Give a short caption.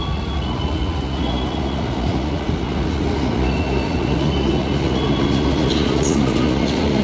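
KRL electric commuter train pulling into the station and running along the platform: a steady low rumble of wheels on rail.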